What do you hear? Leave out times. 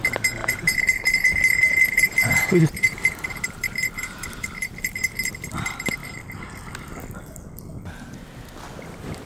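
Scattered sharp pops and crackles from a wood campfire, with rustling of a heavy sheepskin coat as a man lies down in it on the grass.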